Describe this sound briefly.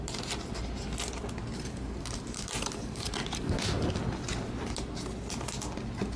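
Baseball trading cards being handled and flipped through by hand.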